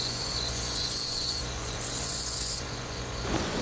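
Crickets chirring faintly in two high-pitched trills of about a second each. A soft rustling sets in near the end.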